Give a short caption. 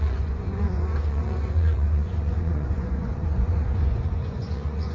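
Honeybee workers buzzing in a steady, even hum over an open hive.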